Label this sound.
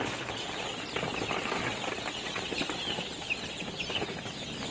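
chicks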